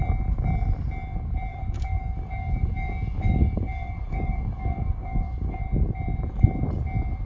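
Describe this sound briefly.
Japanese level-crossing warning bell ringing in quick, evenly repeating strokes, signalling an approaching train.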